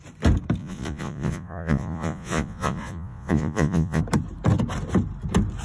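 Trim clip removal pliers popping plastic push-pin retainer clips out of a car door's inner panel: a run of sharp, irregular clicks and snaps with handling rattle, loudest about half a second in and near the end.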